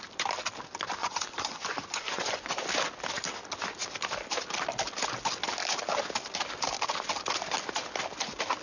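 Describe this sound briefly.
Horse's hooves clip-clopping at a trot: a steady, dense run of sharp hoof strikes.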